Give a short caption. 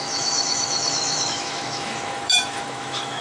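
A metal spoon and fork clinking against a ceramic plate.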